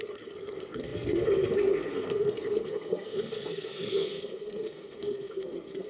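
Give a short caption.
Scuba diver breathing through a regulator underwater.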